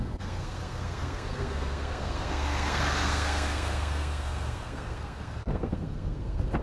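A car driving past on the street, its tyre and engine noise swelling to a peak about two and a half seconds in and then fading. After a sudden change about five and a half seconds in, wind buffets the microphone in rumbling gusts.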